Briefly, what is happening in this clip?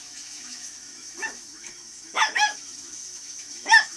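Shih tzu puppy yapping.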